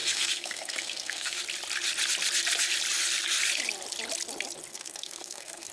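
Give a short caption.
Water from a hose pouring and splashing over a muddy pottery vessel held in the stream, while a stiff bristle brush scrubs the mud off.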